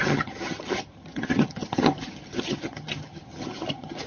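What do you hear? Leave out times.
Thick beaded slime being squeezed and kneaded by hand, giving sticky pops and crackles. A few single clicks come first.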